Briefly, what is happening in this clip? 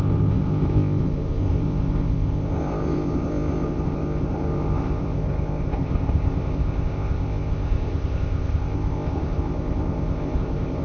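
Motorcycle engine running steadily at cruising speed, with wind rush.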